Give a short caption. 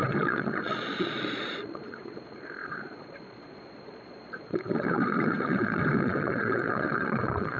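Scuba regulator breathing heard underwater.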